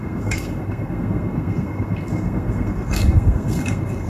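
A person eating by hand: soft biting and chewing with a few small mouth clicks, loudest around three seconds in, over a steady low hum.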